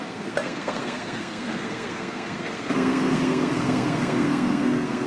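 Steady outdoor traffic noise. About two and a half seconds in it grows louder, with a low engine hum on top.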